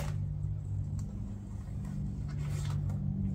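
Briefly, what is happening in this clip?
Paper backing being peeled off a vinyl decal.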